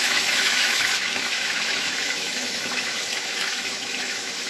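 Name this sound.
frying oil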